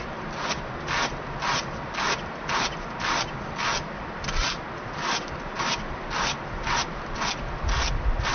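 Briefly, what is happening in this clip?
Raw wool being hand-carded.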